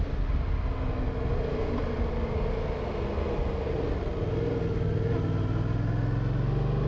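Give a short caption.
Yamaha motorcycle engine running under way, with wind noise on the microphone.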